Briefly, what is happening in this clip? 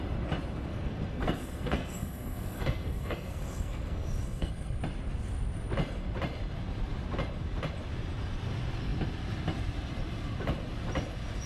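ChS8 electric locomotive hauling a passenger train slowly past as it arrives at the platform, wheels clicking steadily over the rail joints.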